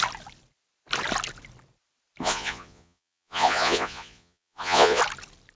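Sneakers stepping in shallow water: five separate splashing steps, about one every 1.2 seconds, each a short slosh that fades quickly, with silence between.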